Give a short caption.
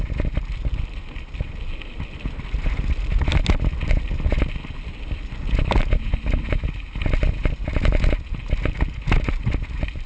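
Mountain bike riding over a rough dirt trail: a continuous rumble of tyres and wind on the microphone, broken by frequent sharp knocks and rattles as the bike jolts over bumps.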